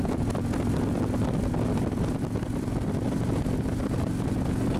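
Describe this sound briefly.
Touring motorcycle riding at road speed: a low engine drone under steady wind buffeting the microphone.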